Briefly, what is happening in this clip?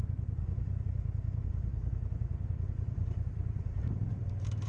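Off-road vehicle's engine running steadily at low trail speed, with light clatter over the rough ground.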